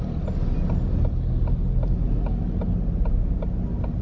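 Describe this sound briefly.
Steady low rumble of engine and road noise inside a moving car.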